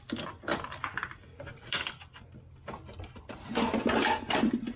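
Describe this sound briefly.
Irregular knocks, clicks and scrapes of parts being handled in a Land Rover Discovery 3 engine bay: the brake master cylinder, its brake pipes and the vacuum brake booster being shifted and yanked about by gloved hands.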